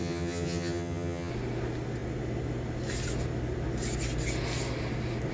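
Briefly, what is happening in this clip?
Scattered soft rubbing and scuffing as an 8-inch meat cleaver with a wooden handle is handled and set into its cardboard box, over a steady low hum.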